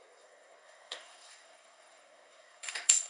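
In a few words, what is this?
hands rubbing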